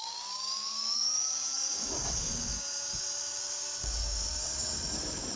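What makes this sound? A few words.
RC car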